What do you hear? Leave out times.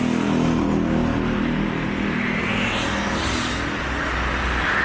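City street traffic.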